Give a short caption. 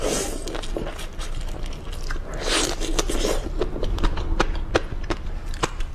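Close-miked eating sounds of soy-sauce-marinated shrimp: many small sharp clicks and crackles as the shells are pulled apart by hand.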